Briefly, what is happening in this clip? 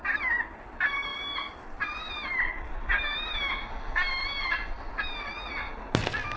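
A bird calls repeatedly.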